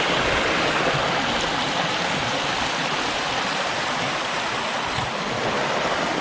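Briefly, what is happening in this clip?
Shallow rocky brook rushing and splashing over stones in small cascades, a steady even rush of water. The brook carries water overflowing from a dam upstream.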